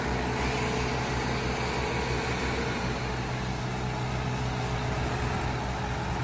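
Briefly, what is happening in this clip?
Massey Ferguson 360 tractor's three-cylinder diesel engine running steadily under heavy load, hauling a trolley piled with sugarcane.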